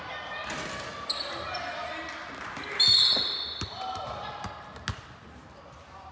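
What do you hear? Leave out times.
Indoor basketball game.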